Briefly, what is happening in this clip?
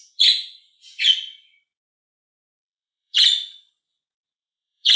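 Budgerigars calling.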